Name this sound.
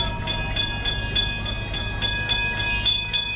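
tram bell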